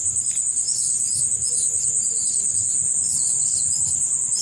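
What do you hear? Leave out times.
Insects trilling steadily at a high pitch, cricket-like, with many short bird chirps scattered throughout.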